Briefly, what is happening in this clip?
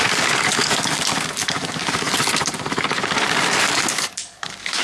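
Dry cinnamon cereal squares shaken out of a bag into a bowl.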